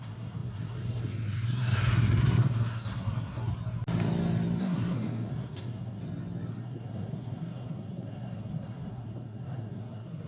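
Motor vehicle traffic passing on the road: a steady low engine hum throughout, swelling to its loudest about one and a half to two and a half seconds in as a vehicle goes by. A second engine note starts abruptly about three and a half seconds in and fades out about two seconds later.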